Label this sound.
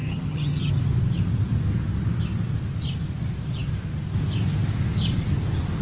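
bird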